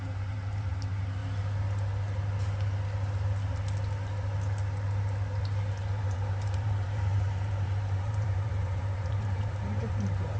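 Masoor dal fritters deep-frying in hot oil in a steel pan: steady sizzling with scattered small pops, over a constant low hum.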